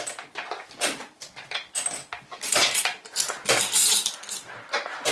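Small seashells and pebbles clicking and clattering as they are handled and dropped, many light knocks in quick succession with a denser rattle in the middle.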